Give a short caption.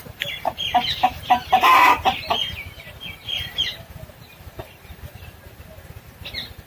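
Desi chickens clucking in runs of quick, evenly spaced clucks.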